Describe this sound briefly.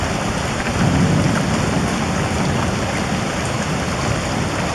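Steady hiss of heavy rain with low rolls of thunder rumbling several times.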